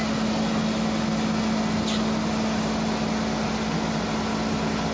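Volvo crawler excavator's diesel engine running steadily under load as the machine works its way onto a low-bed trailer, with a short high-pitched sound about two seconds in.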